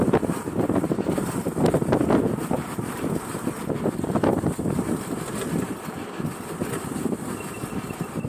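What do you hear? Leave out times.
Motorcycle engine running while riding along at speed, mixed with wind rushing and buffeting over the microphone, the level rising and falling throughout.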